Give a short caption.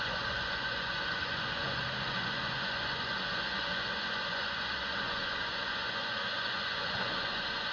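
Twin-engine jet airliner's engines running as it rolls out along the runway after touchdown.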